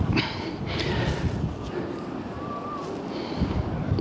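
Wind buffeting the camcorder microphone: a loud, uneven rumble that swells and drops in gusts, with faint voices mixed in.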